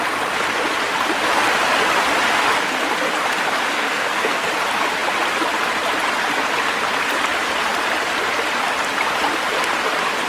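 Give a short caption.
Small forest stream flowing over rocks, a steady rush of running water.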